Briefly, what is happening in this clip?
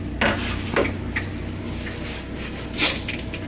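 Hot water from a filled kitchen sink basin draining through a clear PVC P-trap.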